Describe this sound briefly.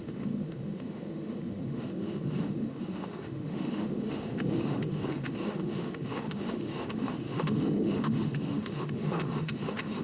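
Bow drill being worked for a friction fire: a wooden spindle grinding into a cottonwood hearth board as the cord-strung bow is sawed back and forth. It makes a steady rhythmic rubbing.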